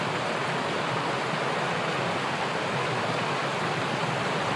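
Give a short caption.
A small hill stream running steadily: an even, unbroken rush of water.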